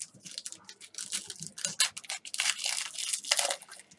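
Crinkling and tearing of a trading-card pack wrapper being ripped open and handled, in a rapid run of crackles that is densest in the second half.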